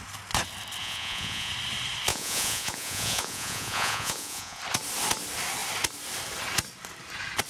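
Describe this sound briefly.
A 10-break Shogun Decimator shell firing upside down in its fiberglass mortar.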